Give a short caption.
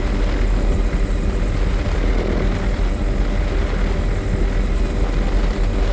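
Helicopter in flight with its doors off: steady, loud rotor and engine noise, mixed with wind rushing past the open cabin.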